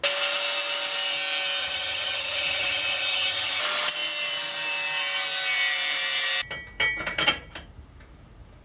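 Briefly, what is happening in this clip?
Metalworking on scrap steel: scattered knocks and clanks of steel parts being handled.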